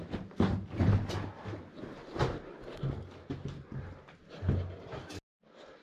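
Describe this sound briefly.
Someone scrambling over loose chalk rubble in a narrow brick tunnel.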